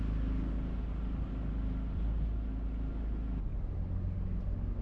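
Outboard motor of an inflatable dinghy running steadily under way, with a low hum and a held note that shifts a little past halfway through.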